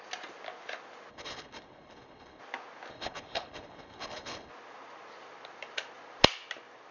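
Plastic clicks and knocks from handling a Black & Decker 20V Max cordless drill and its lithium battery pack, sliding the pack on and off the handle; one sharp, loud click about six seconds in. The drill's motor is not running.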